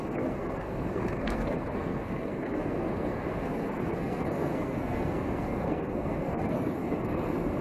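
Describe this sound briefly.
Wind rushing over the microphone of a camera mounted on a moving bicycle: a steady, loud, low rushing noise with no breaks.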